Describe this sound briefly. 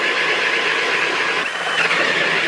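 Cordless drill spinning a hand-held ice auger, boring a hole through lake ice: a steady whir of the motor with the blades cutting the ice.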